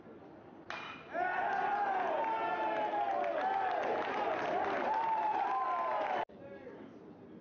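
A metal baseball bat cracks against the ball about half a second in. Loud overlapping shouting and yelling from the crowd and dugout follows, and cuts off abruptly near the end.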